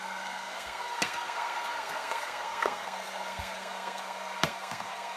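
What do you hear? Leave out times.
Hair dryer running steadily.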